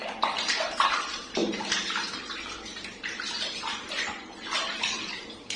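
Water splashing in a small plastic baby bathtub as a person's hands rub and rinse a wet monkey while a second monkey swims: a run of irregular splashes.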